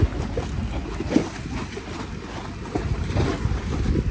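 Wind blowing on the microphone in gusts, over choppy bay water lapping against a dock.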